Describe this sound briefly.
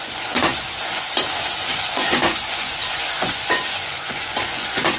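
Sago pearl khichdi frying in oil in a pot while a wooden spatula stirs it: a steady sizzling hiss with irregular scrapes and taps of the spatula against the pot.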